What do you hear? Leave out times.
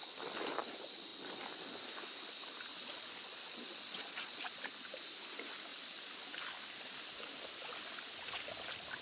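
Pond water sloshing and splashing in irregular bursts as algae is shovelled and hauled out by hand. Underneath is a steady, high-pitched chorus of insects.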